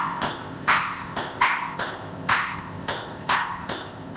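Table tennis rally: the ball clicking off the paddles and the table in turn, about two sharp pings a second, each ringing briefly in a hard-walled room. A low steady hum runs underneath.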